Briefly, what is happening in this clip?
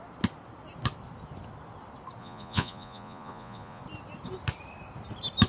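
Basketball dribbled on an outdoor court.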